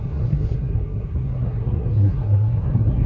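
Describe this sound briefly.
Car-transporter truck driving slowly.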